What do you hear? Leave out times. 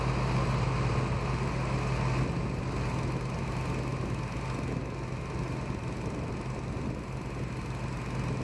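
A small engine running steadily at a constant speed.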